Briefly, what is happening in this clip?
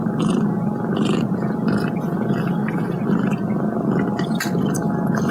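Kittens purring faintly and steadily while they cuddle and groom each other, with a few soft ticks.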